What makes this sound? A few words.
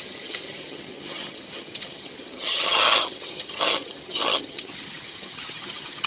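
slurping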